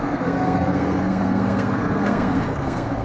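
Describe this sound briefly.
Diesel engine of a 2017 Nova Bus LFS city bus heard from inside the passenger cabin while the bus drives along.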